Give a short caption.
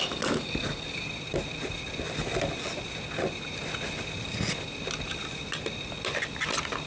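Scattered clicks and light knocks from a subcompact .45 pistol and a spare magazine being handled, about a dozen over the stretch, with a faint steady high whine behind them.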